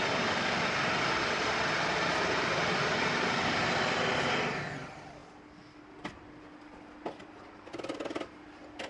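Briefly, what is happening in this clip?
Electric food processor running at full speed, pureeing chopped tomatoes.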